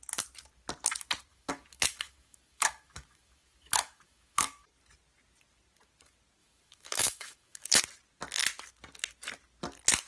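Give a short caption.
Hands squeezing and folding a glossy, watery slime made with lotion and foaming soap, giving irregular sharp wet pops and clicks as trapped air bursts.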